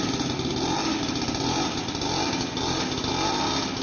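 Pull-started 50cc two-stroke brush-cutter-type engine of a mini trail bike running, its sound swelling and easing several times.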